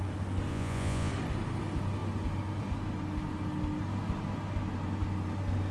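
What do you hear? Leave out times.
Komatsu PC200 hydraulic excavator's diesel engine running steadily while the machine digs and swings a bucketful of soil.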